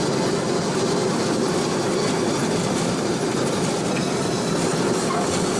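Ride car running fast along its rails: a steady rumble and clatter of wheels on track.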